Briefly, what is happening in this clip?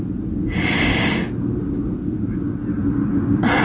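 A woman taking slow, deliberate breaths close to the microphone.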